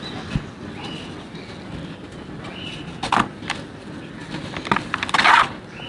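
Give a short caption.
Dry clumps of red dirt and sand-cement being squeezed and crumbled by hand in a bucket of loose red powder: gritty rustling and crunching, with a few sharp crumbles.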